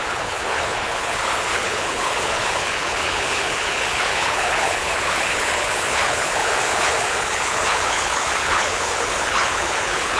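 Boxcars of a slow-moving Norfolk Southern manifest freight train rolling past: a steady rolling noise of steel wheels on rail. From about halfway through come light wheel clicks over the rail joints, about one a second.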